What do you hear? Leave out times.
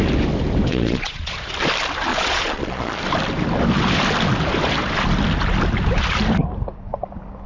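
Wind rumbling on an action camera's microphone.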